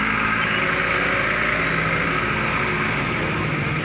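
A truck engine idling, a steady, loud running sound with a low hum.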